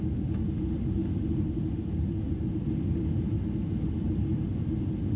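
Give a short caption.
Cabin noise of a Boeing 777-300 climbing out after takeoff: the twin turbofan engines at climb power and the airflow over the fuselage make a steady low rumble with a constant hum.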